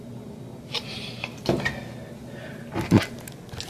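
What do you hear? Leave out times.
Scattered small clicks and knocks of a plastic toothbrush and toothpaste tube being handled at a bathroom sink, with a few short rustling scrapes, over a steady low hum.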